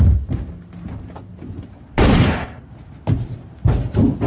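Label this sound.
door knock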